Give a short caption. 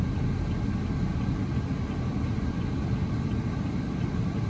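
Steady noise inside a car's cabin: the air-conditioning blower running strong against the heat, over the low hum of the engine creeping in traffic.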